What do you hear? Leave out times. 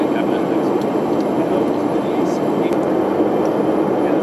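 Steady in-flight cabin drone of a Boeing E-3 Sentry: engine and airflow noise fill the mission cabin.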